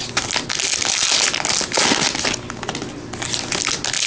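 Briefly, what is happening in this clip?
Foil trading-card pack wrappers crinkling and tearing as they are ripped open by hand.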